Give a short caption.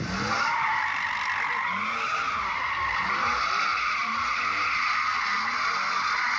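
BMW E34 535i drifting in circles, its tyres squealing continuously with a wavering pitch, while the M30B35 straight-six revs up and down underneath.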